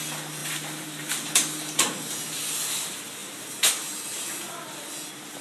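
A faint steady low hum with a few quiet knocks and clicks, the clearest about three and a half seconds in; a lower hum tone stops about one and a half seconds in.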